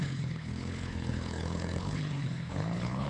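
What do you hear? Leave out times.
Small dirt bike's engine revved hard in several rising and falling surges, with its rear wheel spinning in the water and mud as it tries to climb out of the river bank.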